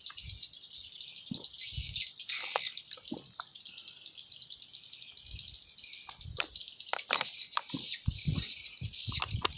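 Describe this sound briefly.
Birds chirping over a steady, high-pitched buzz of outdoor wildlife.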